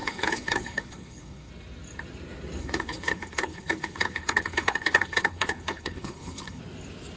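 Petrol station fuel dispenser running during a fill-up: rapid mechanical clicking and metallic rattle with a high steady tone that comes and goes, over a low rumble.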